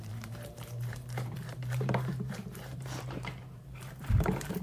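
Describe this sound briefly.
Stiff, putty-like home-made slime being kneaded and squeezed by hand: a continuous run of small crackling, squishing clicks.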